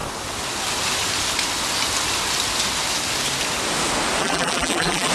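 Wind and breaking sea waves: a steady rush of noise that grows louder over the last couple of seconds.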